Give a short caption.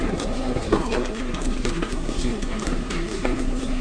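Dog's claws clicking and pattering irregularly on a polished stone floor as it trots about, over a faint steady hum.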